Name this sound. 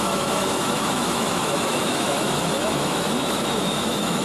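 train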